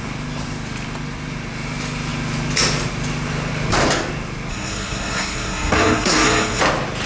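Four sharp metal knocks, the loudest two close together near the end, as hydraulic hoses are handled against the tractor's steel body and tank, over a steady low hum.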